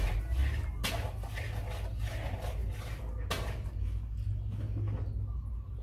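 A dog eating from a bowl, with three sharp knocks about half a second, a second and a half, and three and a half seconds in.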